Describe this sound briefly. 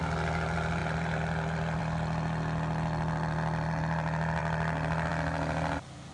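Ferrari Enzo's V12 engine starting from cold.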